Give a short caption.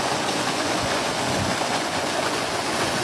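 Steady, loud rushing noise with no distinct events.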